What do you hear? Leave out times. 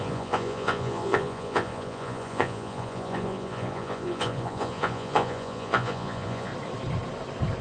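A cooking utensil clinking and tapping irregularly against a metal cooking pot as food is stirred, over a steady background noise.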